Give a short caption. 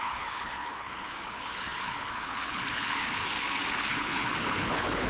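A box truck driving past close by on a snow-covered road.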